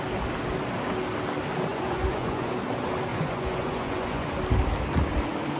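Shallow creek water running over rocky riffles, a steady rushing, with a couple of soft low bumps about five seconds in.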